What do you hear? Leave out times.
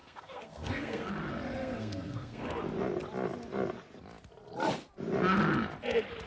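A pig grunting in drawn-out calls that waver in pitch.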